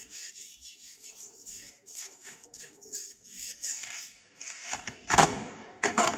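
Quick repeated rubbing strokes, about two or three a second, as the drag box of a sand-moulding flask is wiped down with water, then two heavy knocks about five and six seconds in.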